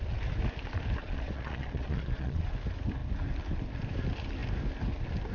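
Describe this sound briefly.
Wind rumbling on the microphone with many small knocks and rattles, as from a mountain bike moving fast over a rough forest trail.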